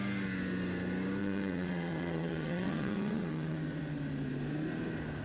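Snowmobile engine running under throttle while riding through snow, its pitch rising and falling with the throttle, dipping and climbing again about halfway through.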